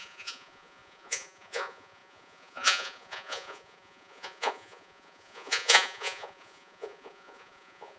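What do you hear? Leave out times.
Metal parts of a vintage Hoover Senior 638 upright vacuum cleaner clanking and clattering as a metal part is handled and fitted onto the machine's underside: a dozen or so irregular knocks and clicks, some in quick clusters.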